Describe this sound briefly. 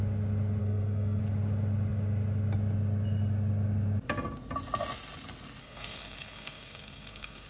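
Kitchen sounds at a steel sink: a steady low hum with running water and a few sharp clanks of a pot against a metal strainer.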